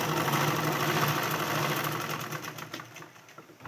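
Black sewing machine stitching a seam with a fast, even clatter. It winds down about two and a half seconds in and starts up again just before the end.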